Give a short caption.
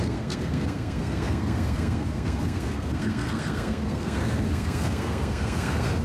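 Freight train of boxcars rolling past at a steady speed: a continuous rumble of car wheels on the rails, with steady clickety-clack over the rail joints.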